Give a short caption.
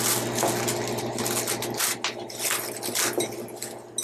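Plastic cling film crinkling and crackling in irregular bursts as it is peeled back off a glass bowl.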